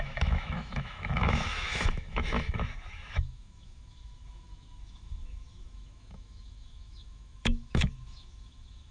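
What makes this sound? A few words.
kitten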